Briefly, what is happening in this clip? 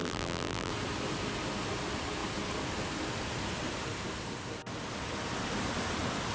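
Mountain stream rushing over boulders and small cascades, a steady rush of water.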